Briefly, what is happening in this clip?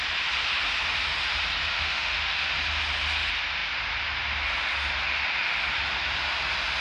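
Steady road traffic on a wet street: car tyres hissing on the wet asphalt as vehicles pass, with a low uneven rumble underneath.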